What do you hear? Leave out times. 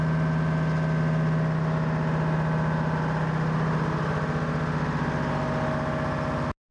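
1978 P&H 300A hydraulic truck crane's Detroit Diesel engine running at a steady idle, in several takes that cut off abruptly.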